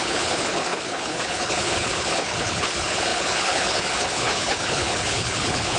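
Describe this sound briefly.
Narrow-gauge (760 mm) train heard from an open passenger coach, its wheels running over the rails with a steady rolling noise and clickety-clack.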